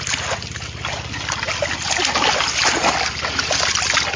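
Bare feet wading and splashing in shallow seawater at the water's edge, over a steady low drone. There is one sharp click a little after two seconds in.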